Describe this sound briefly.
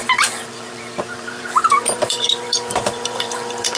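A metal utensil clinking and scraping against a ceramic baking dish as lasagna noodles are laid in and pressed down, in a string of short clicks and clinks with a few brief high squeaks.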